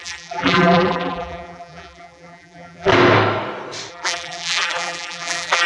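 Plywood kitchen cabinet doors being shut: two loud bangs about a second and three seconds in, each dying away with an echo, then a few lighter knocks near the end.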